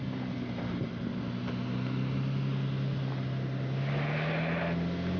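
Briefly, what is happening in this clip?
Honda Ridgeline's V6 engine pulling at low revs in four-wheel drive.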